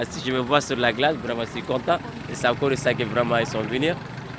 Bamako, Mali - Bamako - "Tu vois..."
Bamako - Mali
Devant la cathédrale du Sacré Cœur - rencontre inattendue
21 January 2007